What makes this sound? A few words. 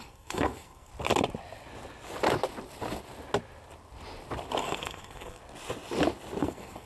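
footsteps and rustling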